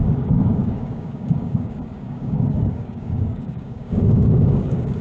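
Rolling thunder: a deep rumble that eases off and then swells again about four seconds in.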